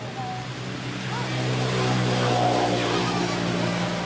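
A motor vehicle's engine passing by, a steady hum that swells to its loudest a little past the middle and then eases off.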